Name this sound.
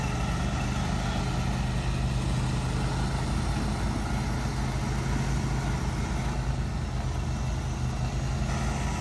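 engine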